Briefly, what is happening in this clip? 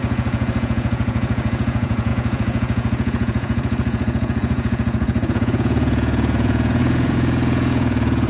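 Can-Am Outlander XMR 850 ATV's V-twin engine idling steadily.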